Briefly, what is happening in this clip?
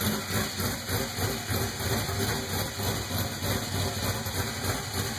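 Twin-turbo Ford 4.6 two-valve V8 with MMR Stage 3 turbo cams idling steadily, its exhaust note pulsing in a quick, even rhythm with no revving.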